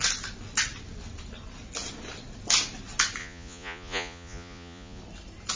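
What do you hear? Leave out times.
Crisp, hollow golgappa (pani puri) shells being cracked open and crunched while eating, a string of short crackling crunches at irregular intervals.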